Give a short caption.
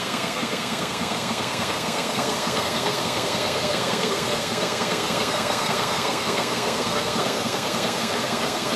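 Trailed orchard air-blast sprayer with a 75 cm fan running: a loud, steady rushing hiss of fan air and spray mist over a low mechanical hum.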